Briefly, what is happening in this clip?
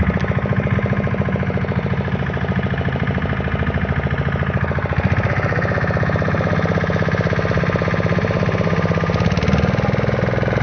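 Engine of a wooden fishing boat running steadily under way, a loud, even drone with a few slight shifts in pitch.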